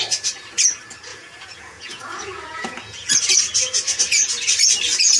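Lovebirds chirping: short, high-pitched chirps and squeaks, scattered at first, then a dense, rapid run of chatter from a little past halfway.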